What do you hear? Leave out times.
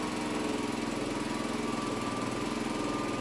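Westinghouse J34 turbojet being spun over by a hydraulic starter on its first test, without fuel, over the steady running of the small gasoline engine that drives the hydraulic pump.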